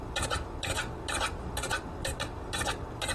Sound effects > Human sounds and actions
TOONAnml-Blue Snowball Microphone, CU Horse, Gallop, Human Imitation Nicholas Judy TDC
A horse galloping. Human imitation.
Blue-brand, Blue-Snowball, gallop, horse, human, imitation